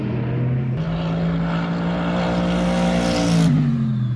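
Race car passing close at speed: its engine note climbs and grows louder, is loudest about three and a half seconds in, then drops away sharply with a falling pitch as it goes by. A second car's engine runs steadily underneath.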